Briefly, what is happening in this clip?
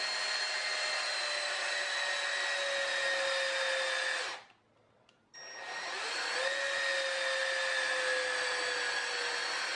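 Power drill spinning a geared DC motor used as a generator, working against a 12 V car heater load: a steady whine that slowly sags in pitch.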